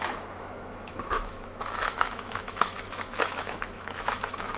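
Foil Heroclix booster pack crinkling and crackling as it is worked open by hand, in quick irregular crackles that get busier about halfway through.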